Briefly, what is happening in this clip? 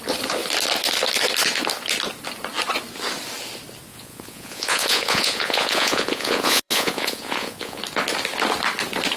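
Basset hound chewing and crunching a treat: irregular bouts of crisp crunches with short quiet pauses between them.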